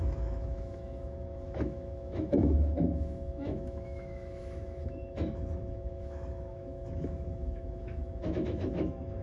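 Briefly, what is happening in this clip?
Tokyo Monorail train heard from the cab as it pulls out of a station.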